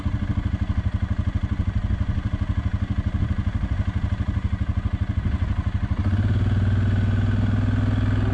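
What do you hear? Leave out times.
Suzuki KingQuad 750 ATV's single-cylinder engine running as it is ridden, picked up close from the handlebars.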